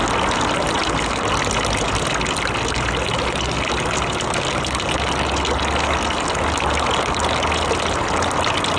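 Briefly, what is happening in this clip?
A thin stream of water falls from the spout of a temple hand-washing basin (chōzuya) and splashes steadily into the water below.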